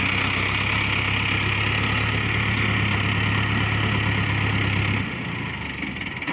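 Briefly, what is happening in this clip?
Diesel tractor engine running steadily under load as its front dozer blade levels soil.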